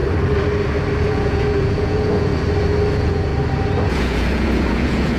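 Loud, steady mechanical rumble with a steady hum tone that stops about four seconds in, leaving a deeper rumble.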